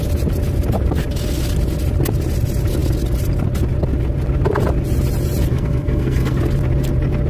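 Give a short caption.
Steady low machine hum with scattered sharp metal clicks and taps as a piston is handled.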